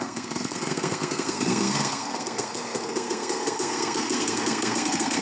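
Enduro dirt bike engine running at low revs, growing louder as the bike comes closer, with a brief rev about two seconds in.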